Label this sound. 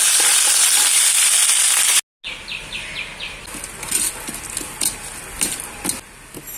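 frying fish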